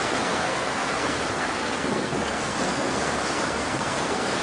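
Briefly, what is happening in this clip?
Ocean surf breaking and rushing in rough seas, with wind buffeting the microphone. The rush swells louder a few times.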